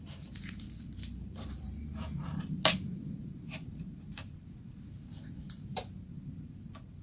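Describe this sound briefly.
Craft knife cutting and scoring a thin metallic hot-foiling foil sheet on a cutting mat: short sharp clicks and crackly scratches of the blade and crinkling foil.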